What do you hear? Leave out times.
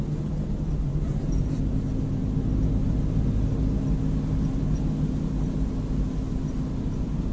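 Car driving on a wet road, heard from inside the cabin.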